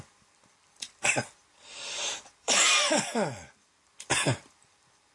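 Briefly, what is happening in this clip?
A person coughing hard in repeated fits, set off by a sudden tickle in the throat. The coughs come in runs of several at a time, with short silent gaps between the runs.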